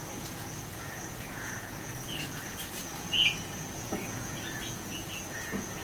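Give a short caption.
A steady high-pitched insect drone.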